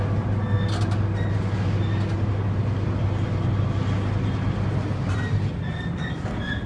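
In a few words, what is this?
machinery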